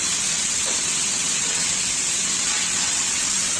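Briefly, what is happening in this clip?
Steady factory-floor machinery noise: a loud, even hiss with a low steady hum underneath.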